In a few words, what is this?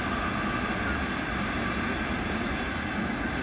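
freight train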